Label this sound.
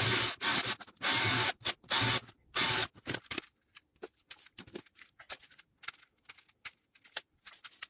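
drill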